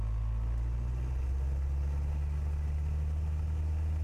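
Cessna 172's four-cylinder Lycoming piston engine running steadily at full takeoff power during the takeoff roll, heard from inside the cockpit.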